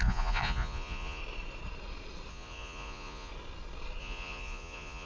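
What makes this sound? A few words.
camping stove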